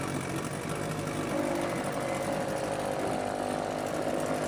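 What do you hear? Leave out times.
1988 Sears Gamefisher 9.9 hp twin-cylinder two-stroke outboard (Force/Chrysler) running in a test tub, its propeller churning and splashing the water.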